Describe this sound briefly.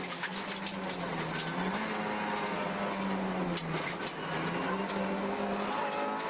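Rally car engine running hard at high revs, heard from inside the cabin, its note dipping and climbing again a few times through the stretch. Gravel clatters and pings against the car's underside throughout.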